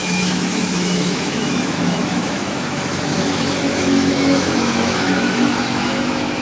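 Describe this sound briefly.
City street traffic.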